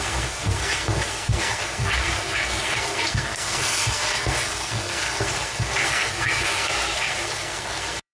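Onion-tomato masala with ginger-garlic paste sizzling as it fries in oil in a pan, stirred with a wooden spoon that knocks and scrapes softly against the pan. The sound cuts out completely for a moment near the end.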